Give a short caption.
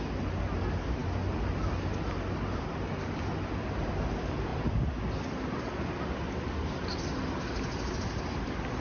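Steady city road traffic noise, a continuous low rumble of passing vehicles.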